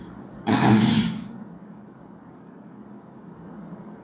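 A woman clears her throat once, a short burst about a second in that fades within half a second, then only low room tone.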